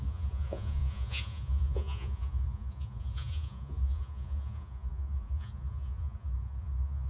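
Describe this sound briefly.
A loud, uneven low rumble on the microphone, with scattered light clicks and crunches of footsteps on a littered tile floor.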